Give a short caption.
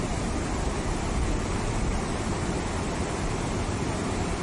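A small waterfall close up, sheeting down a rock face into a pool: a loud, steady rush of falling water.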